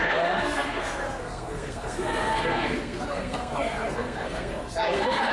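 Several people chatting in a large, echoing room, overlapping voices with no one voice standing out, growing louder about four and a half seconds in.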